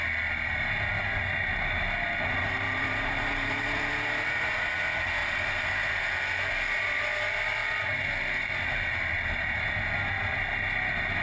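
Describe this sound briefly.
Race car engine running hard, heard from inside the caged cockpit.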